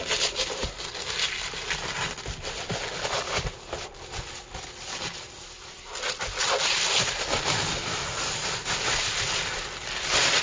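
Thin white packing paper crinkling and rustling as it is cut open and pulled back from a boxed game, with louder bouts of crumpling a little past halfway and near the end.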